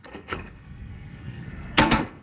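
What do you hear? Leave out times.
Gunfire.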